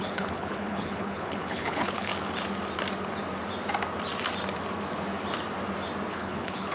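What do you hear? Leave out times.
Outdoor ambience with a steady low hum and faint bird calls.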